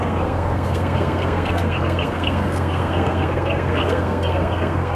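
Twin outboard motors idling with a steady low hum as a boat comes in slowly, over a run of short high ticks at about three to four a second.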